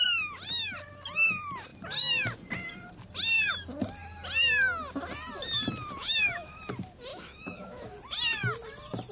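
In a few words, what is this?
kitten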